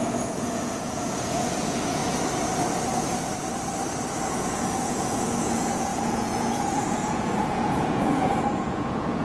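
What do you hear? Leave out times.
N700-series Shinkansen pulling out of the platform: the electric traction motors' whine rises steadily in pitch as the train accelerates, over the rumble and hiss of the wheels on the rails.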